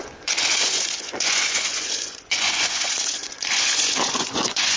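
Small stones clattering and scraping as a three-tined hand cultivator rakes through a loose gravel pile, in about five strokes of roughly a second each.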